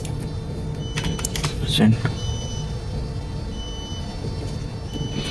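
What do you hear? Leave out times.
A few faint computer keyboard clicks as fill percentages are typed into a ship's loading computer, over a steady low room hum.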